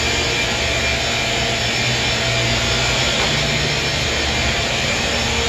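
Upright vacuum cleaner running steadily as it is pushed across the floor: a continuous even whir with a faint motor hum.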